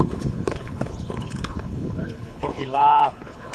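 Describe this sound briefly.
Tennis ball struck by rackets and bouncing on a hard court: a string of sharp, irregular knocks.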